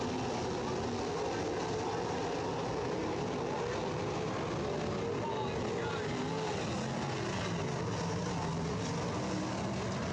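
Several 410 sprint cars' V8 engines running at racing speed, their pitch rising and falling as they go on and off the throttle.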